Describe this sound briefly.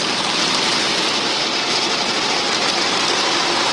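Automatic car-wash water spray and rotating brushes scrubbing over a car, heard from inside the cabin: a steady rushing hiss with a low machine hum.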